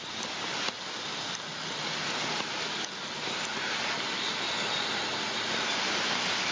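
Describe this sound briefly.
HO scale model freight trains running on plastic-roadbed track: a steady whirring rush of small locomotive motors and metal wheels rolling on the rails.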